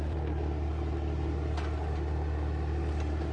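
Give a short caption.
A machine running nearby, giving off a steady low mechanical drone that holds one pitch, with a few faint clicks.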